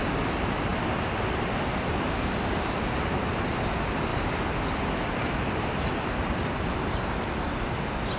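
Steady, even roar of city traffic, with no single vehicle standing out.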